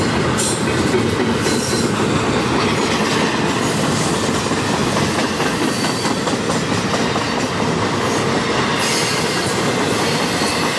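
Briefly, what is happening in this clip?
Double-stack intermodal freight train's container well cars rolling past at speed.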